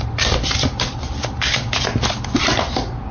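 A deck of oracle cards being shuffled by hand, a quick run of crisp card flicks and slaps starting just under half a second in and stopping shortly before the end.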